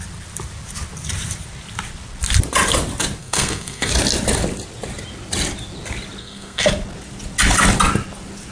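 Scuffing footsteps on stone paving in several short, uneven bursts, the loudest near the end.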